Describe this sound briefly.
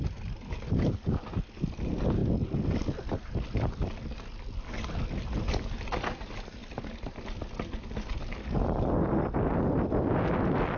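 Mountain bike ridden fast down rooty dirt singletrack: tyres rumbling over the ground, with frequent knocks and rattles from the bike as it hits bumps and roots.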